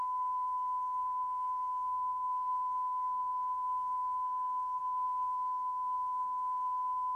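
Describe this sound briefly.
A steady 1 kHz sine-wave test tone: a reference tone on the tape, held loud and unbroken at one pitch.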